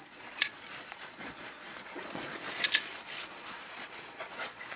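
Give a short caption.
Blue paper shop towel rustling and rubbing against the stamped-steel receiver of an Ingram MAC-10 as it is wiped dry.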